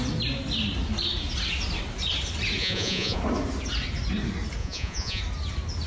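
Small birds chirping over and over, short falling chirps a few times a second, over a steady low hum.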